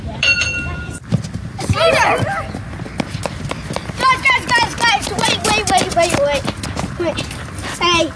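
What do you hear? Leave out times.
Children shouting and laughing as they run.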